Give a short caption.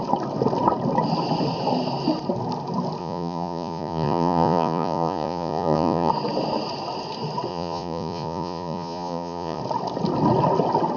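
Muffled underwater sound picked up by a diver's camera: a steady churning water rumble.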